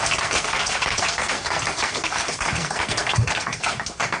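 A congregation applauding, many hands clapping densely, the applause dying away near the end.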